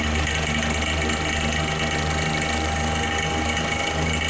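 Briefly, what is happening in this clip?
Small synchronous fan motor from an electric fan heater running with its plastic blade set on, held in the hand.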